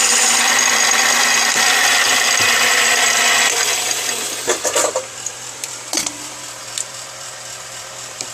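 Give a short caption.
Small benchtop metal lathe running with a steady whine while a boring tool takes a light finishing pass inside the bore of an aluminum wheel blank.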